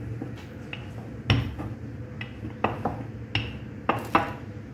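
Wooden rolling pin flattening bread dough on a floured board, with several sharp knocks of the pin against the surface, the loudest about one and a half seconds in, over a steady low hum.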